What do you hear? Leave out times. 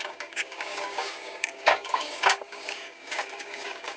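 Screws being backed out of a microwave oven's sheet-metal cabinet with a long-shafted screwdriver: a steady whirring hum under a run of sharp metallic clicks and taps.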